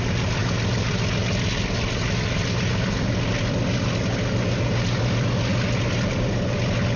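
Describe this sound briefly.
ALCO diesel-electric locomotive engine running steadily while the train is under way, a loud continuous low throb that holds unchanged throughout.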